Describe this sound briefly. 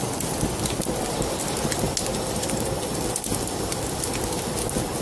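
Wood fire crackling in a fireplace: frequent sharp snaps and pops over a steady, deep rumbling noise.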